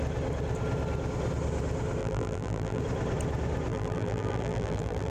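Honda VTX 1300R's V-twin engine idling steadily at a standstill, its exhaust pulses beating evenly.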